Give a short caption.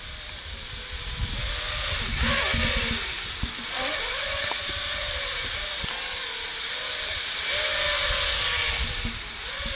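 Small X4 quadcopter drone's propellers whining steadily, the pitch wavering up and down as the throttle changes in flight.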